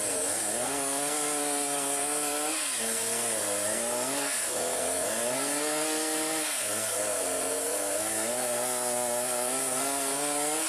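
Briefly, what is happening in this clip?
Petrol chainsaw cutting into a tree trunk.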